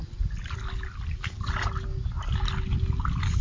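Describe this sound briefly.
Shallow muddy water splashing and sloshing in repeated short swishes as hands scoop and push it toward the mouths of buried pipes, over a steady low rumble.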